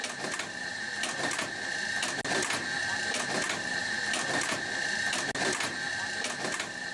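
A motor-driven machine running with a steady high whine and irregular clacks about twice a second.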